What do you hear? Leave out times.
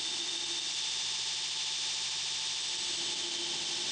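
Belt grinder running with a steel axe head pressed against the abrasive belt, grinding the head down to its marked profile.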